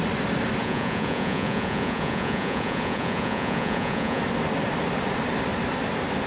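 A freight train of flat wagons loaded with rails rolls steadily past along the track, as one continuous even noise.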